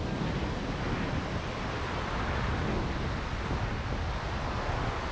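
Wind blowing on the microphone, an unsteady low rumble, over a steady wash of surf.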